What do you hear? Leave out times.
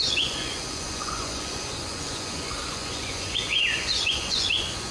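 Small bird chirping outdoors.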